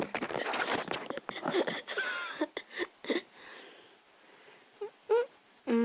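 Hand rubbing a cat's fur against a blanket: scratchy rustling for the first three seconds or so. Two short vocal sounds come about five seconds in, and a drawn-out voice sound rising then falling in pitch starts near the end.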